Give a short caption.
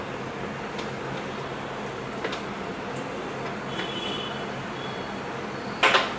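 Spinach blanching in water boiling in a frying pan on a gas stove.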